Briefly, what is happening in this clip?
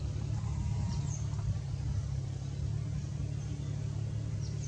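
Steady low engine-like hum from a running motor vehicle.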